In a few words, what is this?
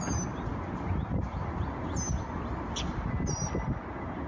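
songbird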